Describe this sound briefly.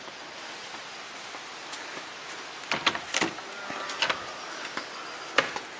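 Steady hiss with scattered clicks and knocks.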